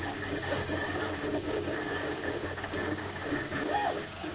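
MakerBot Replicator 2X 3D printer running: its stepper motors whir in shifting tones over a steady hum, with a short rising-and-falling whine about four seconds in.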